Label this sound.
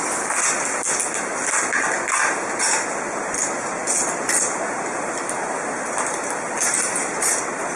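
foil wrapper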